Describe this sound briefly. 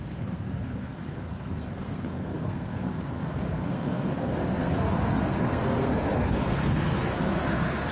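A motor vehicle passing by.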